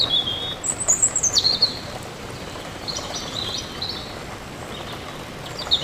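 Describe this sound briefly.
Songbirds chirping and singing.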